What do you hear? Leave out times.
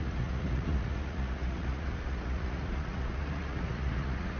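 A convoy of large farm tractors rolling slowly past, their diesel engines running in a steady low hum.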